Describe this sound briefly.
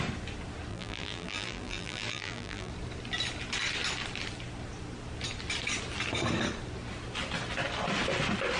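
Clear plastic packaging rustling and crinkling as an item is handled and unwrapped, with scattered light clinks and a few soft knocks.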